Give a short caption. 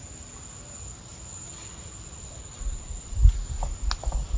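Insects in tropical jungle keeping up a steady, high-pitched drone.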